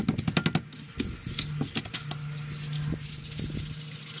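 A hand rapidly patting salt into a raw hog backstrap on a plastic cutting board, about ten quick pats a second for the first second. Scattered light taps follow, and salt is shaken from the container near the end, over a steady low hum.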